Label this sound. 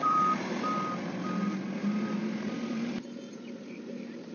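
motor grader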